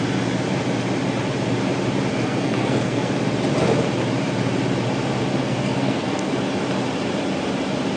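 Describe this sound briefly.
Inside a 2006 MCI D4500CL coach bus on the move: the diesel engine drones steadily under road and cabin noise.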